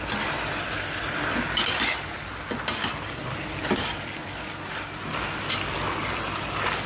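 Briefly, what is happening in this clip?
A metal spoon stirring chicken pieces in a thick curry sauce in a stainless steel pot, scraping and clinking against the pot at irregular moments over a steady sizzle of the food cooking.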